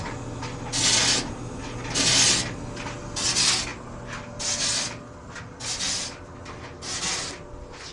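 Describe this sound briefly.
White Westinghouse clothes dryer running empty.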